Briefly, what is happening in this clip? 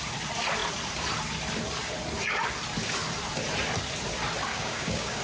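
Running water pouring and splashing over a gutted remora on a cutting board, rinsing out its belly cavity, with a few brief louder splashes.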